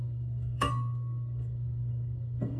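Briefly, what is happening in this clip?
Ingredients being tipped into a glass blender jar: a short pouring hiss.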